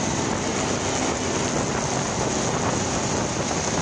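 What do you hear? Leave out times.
Steady wind rush and wet road hiss on the microphone of a Bajaj Pulsar 220 motorcycle riding in the rain, with the bike's single-cylinder engine running faintly beneath.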